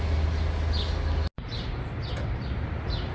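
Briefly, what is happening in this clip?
Small birds chirping outdoors.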